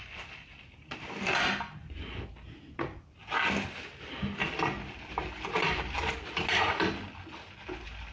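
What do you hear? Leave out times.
Scattered clinks and knocks of small metal drill-press parts being handled and set down by gloved hands.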